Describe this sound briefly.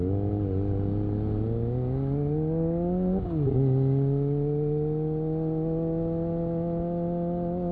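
Kawasaki Ninja ZX-25R's inline-four engine through an Akrapovic exhaust, under way.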